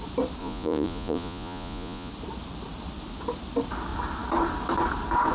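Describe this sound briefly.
A fork stirring and scraping fried potatoes and mushrooms in a non-stick frying pan.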